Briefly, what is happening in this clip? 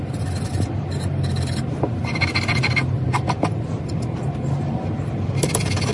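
Green abrasive scouring pad rubbed against the metal parts of an old blow torch, in spells of quick back-and-forth scrubbing strokes with short pauses between them. A steady low hum runs underneath.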